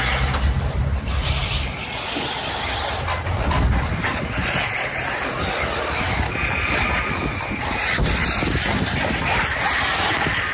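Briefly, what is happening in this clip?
Electric radio-controlled cars running on a dirt track, a steady hiss of motors and tyres with wind on the microphone.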